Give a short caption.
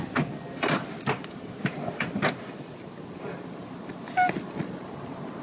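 Male tortoise mating, giving a run of short, sharp squeaks and knocks as he thrusts against the female's shell.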